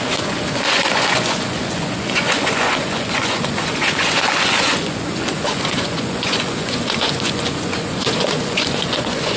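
Small puppies scrabbling about on dry dirt and brushing against a sack, making soft rustling and pattering with scattered small clicks. There are louder rustles about a second in and again around four to five seconds.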